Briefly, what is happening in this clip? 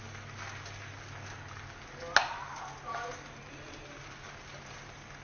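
Rice noodles sizzling in a hot wok as they are tossed with chopsticks: a steady low hiss.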